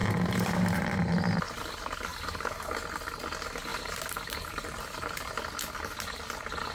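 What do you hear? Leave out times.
Water pouring from a bamboo-pipe spout into a plastic basin.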